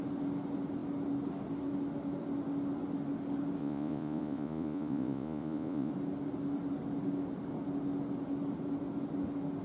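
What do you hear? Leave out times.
Railway station sound: a steady, unchanging electric hum over a constant rushing rumble as a double-deck regional train moves off along the tracks.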